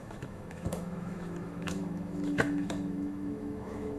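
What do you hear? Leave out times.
Trading cards being leafed through by hand one at a time, giving light irregular clicks and snaps as card slides off card.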